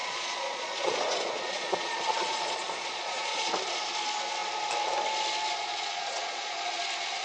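Zip-line trolley pulleys rolling along a steel cable: a steady rushing whir with a thin whine that slowly drops in pitch.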